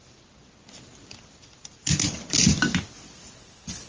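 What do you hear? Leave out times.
Plastic toy tools clicking and clattering as they are handled.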